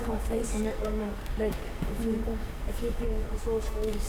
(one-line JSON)
{"title": "Main hall learning tree 5/6S", "date": "2011-03-21 14:50:00", "latitude": "50.39", "longitude": "-4.10", "altitude": "72", "timezone": "Europe/London"}